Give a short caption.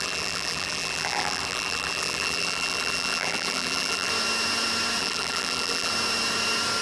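Electric hand mixer running steadily with a whine, its beaters whipping chilled cream in a plastic bowl, with a few light clicks along the way.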